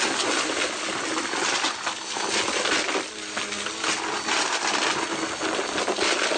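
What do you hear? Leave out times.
Upright vacuum cleaner running as it is pushed over cardboard, sucking up small hard debris, which clatters and clinks up through the machine.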